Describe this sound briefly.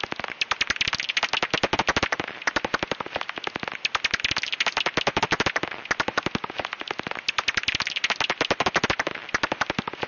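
Japanese house bat (Japanese pipistrelle) echolocation calls, brought down into the hearing range.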